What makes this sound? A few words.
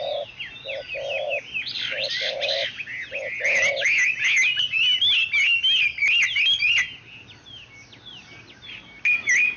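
bird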